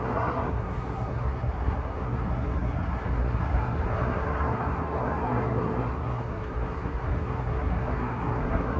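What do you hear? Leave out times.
Freight train's diesel locomotives running as the train pulls slowly along the track, a steady low rumble.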